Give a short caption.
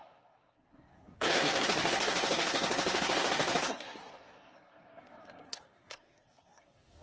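Gunfire from several different firearms, cut together.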